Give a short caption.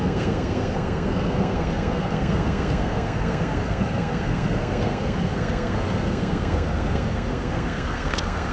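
Steady low rumble of city street traffic and ambience, played backwards.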